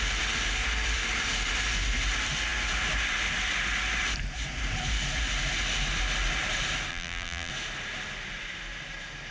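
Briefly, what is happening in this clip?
1996 Ski-Doo MXZ 583 snowmobile's two-stroke twin engine running under throttle through deep snow.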